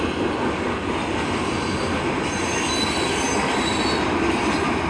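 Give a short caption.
Freight train cars rolling through a grade crossing: a steady, loud rumble of wheels on rail, with several brief high-pitched wheel squeals.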